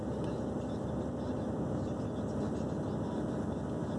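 Tractor-trailer's 420 hp diesel engine running steadily under load, pulling about 31 tonnes, with road noise, heard inside the cab.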